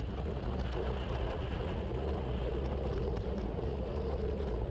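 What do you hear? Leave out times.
Steady wind rush on the microphone over the constant rolling rumble of a mountain bike riding down a trail.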